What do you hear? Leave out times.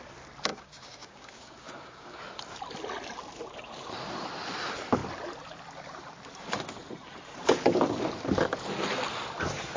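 Double-bladed kayak paddle dipping and splashing through the water stroke by stroke, with a few sharp knocks of the paddle against the kayak.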